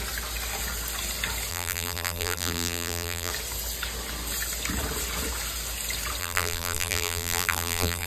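Kitchen faucet running into a stainless steel sink, the stream splashing off gloved hands as fruit is rinsed under it. A few short clicks and knocks come in the last few seconds.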